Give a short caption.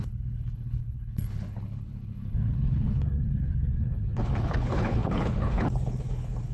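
Pickup truck engine running low and steady while the truck drives slowly along a rough dirt trail.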